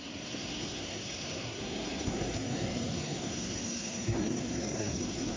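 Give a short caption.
Helicopter turbine engine fitted in a Plymouth Voyager minivan running, a steady jet roar with a high whine.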